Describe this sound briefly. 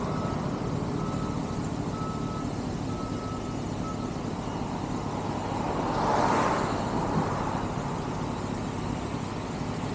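Road traffic in slow, congested city driving: a steady low rumble of engines and tyres.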